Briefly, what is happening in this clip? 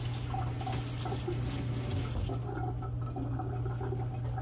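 Chef's knife chopping an onion on a cutting board.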